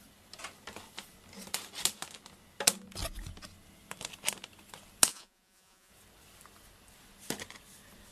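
Handling noises as cables are moved about on a wooden floor: irregular clicks, rustles and knocks, with two sharper knocks about two and a half and four and a half seconds in, then a quieter stretch.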